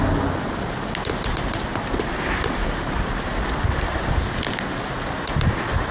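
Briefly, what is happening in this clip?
Irregular sharp clicks and light knocks, several in quick clusters, over a steady low background hum.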